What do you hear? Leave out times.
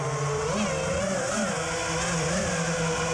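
FPV racing quadcopter's brushless motors and Cyclone 5040 props, heard from the onboard camera, whining continuously in flight. The pitch swells and dips with throttle changes, over a low buzz and rush of prop wash.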